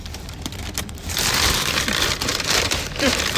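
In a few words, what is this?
paper bag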